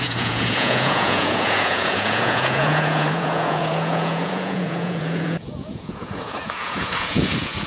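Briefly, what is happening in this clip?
Rally cars driving hard past the camera one after another, engines revving up and dropping back between gear changes, with tyre and road noise; the sound changes abruptly several times as one car gives way to the next.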